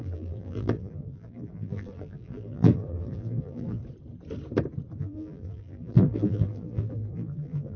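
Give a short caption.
Handline being hauled hand over hand aboard a small wooden fishing boat: scattered knocks and taps against the boat over a steady low rumble.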